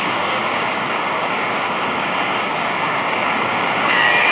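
Steady rushing street noise on a phone microphone, with a faint high whine joining about four seconds in.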